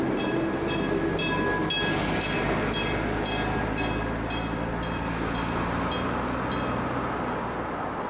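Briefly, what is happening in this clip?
Enoshima Electric Railway tram running past close by: a steady rumble and hum.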